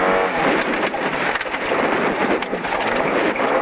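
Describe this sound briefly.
Rally car engine heard from inside the cabin, pulling hard through the gears: its note climbs and drops back at each gear change, over a constant rush of tyre and gravel noise with stones clattering against the underbody.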